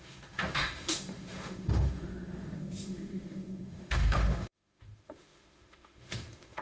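A chair knocked and pushed in at a table, with footsteps and knocks, and two heavy thumps of a door being shut, the loudest about four seconds in; after it, near silence.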